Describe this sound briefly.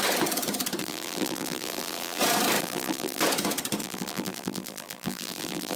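Motovox mini bike's single-cylinder engine, fed by a 32 mm Mikuni carburetor and exhausting through an open straight pipe, running on the bench.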